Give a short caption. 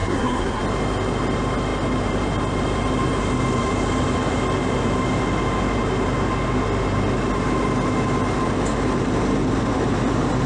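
Hitachi Class 800 electric multiple-unit train moving slowly along the platform.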